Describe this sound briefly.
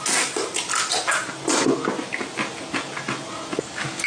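Close-miked eating: bites of a chocolate-coated ice cream bar dripping with melted chocolate, with many short crunches and wet mouth sounds.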